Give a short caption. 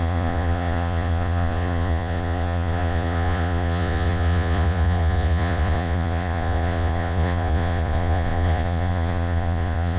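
A freight train rolling past: a steady rumble of steel wheels on the rails with clickety-clack over the rail joints.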